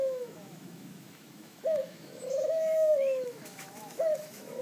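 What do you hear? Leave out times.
A dove cooing over and over: a short note.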